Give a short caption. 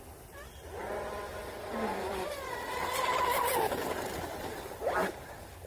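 Electric RC hydroplane's brushless motor (Oxidean 4082, 2200 kV) whining at speed as the boat runs across the water.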